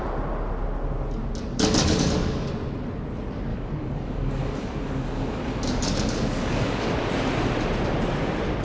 former AEG hall, Muggenhof/Nürnberg
wind blowing plastic and windows at the former AEG factory in Nürnberg